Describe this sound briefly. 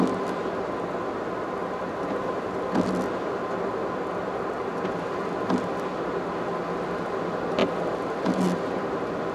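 Steady road and tyre noise of a car driving on an expressway, heard from inside the car.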